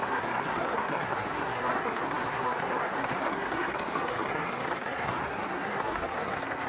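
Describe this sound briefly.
Steady wind rush over a helmet-mounted camera on a motorcycle riding at road speed.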